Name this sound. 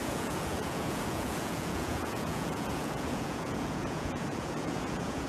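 ocean waves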